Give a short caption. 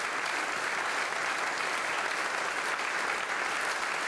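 A large audience applauding steadily and without pause, a standing ovation.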